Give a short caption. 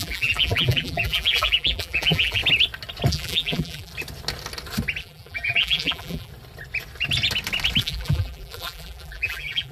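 Ducklings about eleven days old peeping in short runs of high, repeated calls, with soft low knocks among them.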